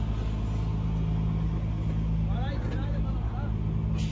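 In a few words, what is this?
truck horn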